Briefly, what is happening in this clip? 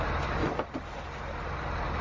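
A diesel tractor engine idling steadily under a rough noise haze, while a car is rolled over by hand.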